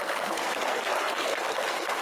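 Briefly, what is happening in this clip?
Shallow stream flowing and babbling over rocks and pebbles, a steady rush with fine trickling and splashing detail.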